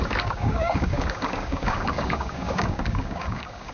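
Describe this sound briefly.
Irregular knocks, taps and rustles of a handline being pulled in by hand in a small wooden outrigger boat, over wind on the microphone and water around the hull.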